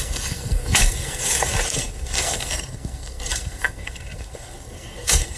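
Clamshell post hole digger being slammed into soil to dig a fence post hole. Two sharp strikes stand out, one about half a second in and a louder one near the end, with quieter clatter between.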